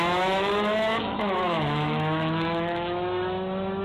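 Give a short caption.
Honda Civic's SOHC VTEC four-cylinder engine at full throttle in a drag launch.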